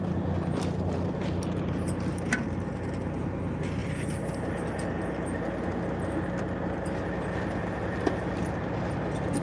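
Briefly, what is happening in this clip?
Diesel engine of a heavy truck idling steadily, with a few light metallic clinks from tire chains being fitted to the wheels.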